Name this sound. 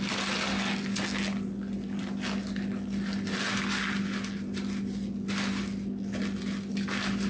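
paper napkin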